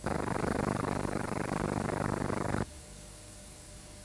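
A harsh buzzing burst about two and a half seconds long, switching on and cutting off abruptly: playback noise from a worn videotape whose picture is breaking up.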